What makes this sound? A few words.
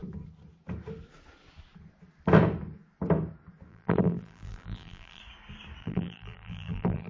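wood handling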